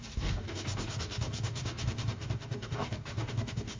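Cloth rubbing conditioner into a small piece of sanded vegetable-tanned leather: a faint, fast, even run of back-and-forth scrubbing strokes.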